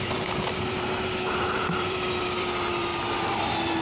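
Electric motor and propeller of an FMS P-47 Razorback RC warbird in flight: a faint, steady drone that grows slightly louder toward the end as the plane comes closer. A single sharp click at the very start.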